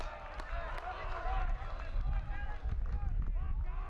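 Several voices shouting over one another as a player is tackled in Australian rules football, most dense in the first two seconds. A low wind rumble on the microphone runs underneath.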